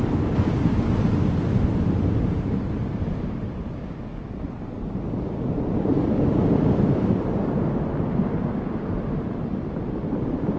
達仁鄉南田村, Taitung County - Rolling stones
Sound of the waves, Rolling stones
Zoom H2n MS +XY